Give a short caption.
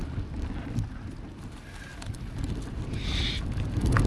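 Wind buffeting the microphone of a camera riding along on a moving mountain bike: a loud, steady low rumble.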